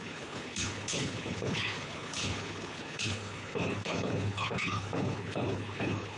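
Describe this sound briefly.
Heavy butcher's cleaver chopping goat ribs into pieces on a wooden chopping block.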